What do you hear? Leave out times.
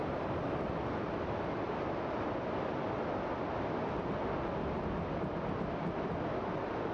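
Muddy water released from a dam's bottom outlet rushing down a rocky gorge, a loud, steady, unbroken rush.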